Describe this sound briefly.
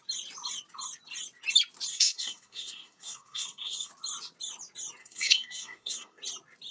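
Budgerigars chirping and chattering in a rapid, continuous stream of short calls.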